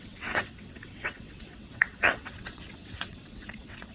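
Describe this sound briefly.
A serval chewing a whole mouse.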